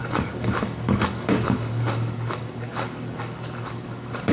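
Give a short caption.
Eating romaine lettuce close to the microphone: scattered crisp crunches and wet mouth clicks as the leaves are torn and chewed.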